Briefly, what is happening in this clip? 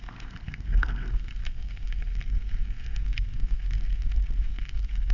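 Underwater water noise picked up by a camera in its housing while a diver swims: a low rumbling flow of water with scattered sharp clicks and knocks.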